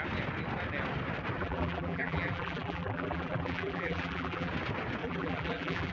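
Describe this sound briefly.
Steady wind rushing over the microphone of a moving motorbike, an even roar with the bike's running and road noise blended into it.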